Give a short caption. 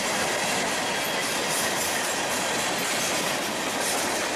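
Freight train cars rolling steadily past, with the continuous noise of steel wheels running on the rails.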